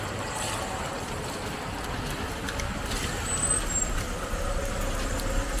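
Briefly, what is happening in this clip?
City street traffic noise.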